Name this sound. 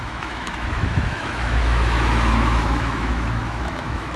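car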